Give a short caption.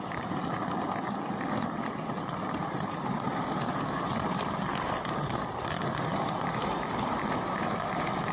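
Vintage Märklin H0 model train running on pressed-metal M-track, heard from aboard: a steady rolling rumble from the metal wheels with many irregular sharp clicks at rail joints and points, growing gradually louder.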